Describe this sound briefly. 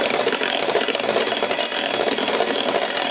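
Electric hand mixer running steadily, its beaters churning cake batter in a glass bowl: a high steady motor whine over a fast rattle.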